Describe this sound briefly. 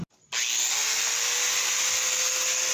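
Handheld angle grinder cutting a bar with its disc, a steady, high, hissing whine whose motor pitch wavers as the disc bites.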